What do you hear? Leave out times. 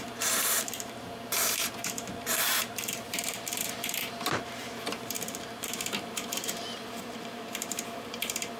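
Rotary switches and knobs on an opened Tenma 72-320 oscilloscope being turned back and forth after a spray of contact cleaner, giving irregular small clicks as the switches step through their detents.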